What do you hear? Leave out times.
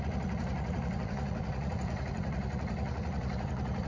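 An engine running steadily at an even speed, without revving up or down.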